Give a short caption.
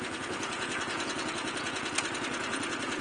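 Small DC motor of a handmade toy concrete mixer switched on and running steadily, turning the mixer drum with a fast, even buzzing rattle.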